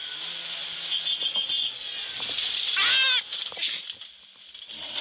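Rally car engine heard from inside the cabin, running steadily under load, then easing off, and revving up again near the end. About three seconds in, a brief loud, high-pitched wavering sound cuts through, either a shout or a tyre squeal.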